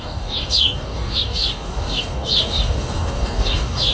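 Small birds chirping, two or three short high chirps a second, over a low steady rumble.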